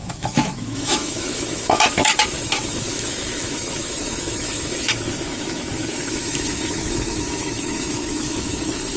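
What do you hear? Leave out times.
Beef stew simmering in an aluminium pot over a wood fire, a steady bubbling hiss, with a metal ladle clinking against the pot and its lid.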